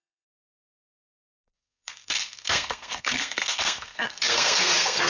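Silence for about two seconds, then a run of quick clicks and crinkling of wrapping paper and cardboard as a wrapped gift box is moved, growing denser toward the end.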